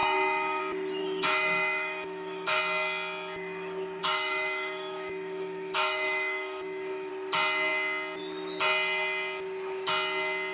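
Clock bell striking the twelve midnight chimes that ring in the New Year: nine strokes about a second and a half apart, each ringing on and fading over a lingering hum.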